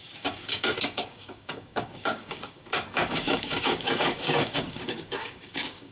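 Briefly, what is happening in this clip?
Phillips screwdriver backing screws out of a steel hard drive cage: irregular small metallic clicks, ticks and scrapes of the tip and screws against the sheet metal, in runs with short pauses.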